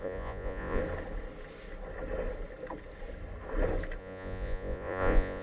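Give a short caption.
Inflatable boat under way through a light chop: water rushing and slapping against the hull and wind on the microphone over a steady low engine drone. The slaps come irregularly.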